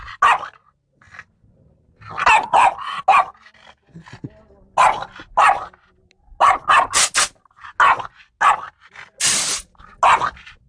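French bulldog barking repeatedly in quick clusters of short, loud barks at an air compressor's blow gun. About nine and a half seconds in comes one brief hiss of compressed air from the gun.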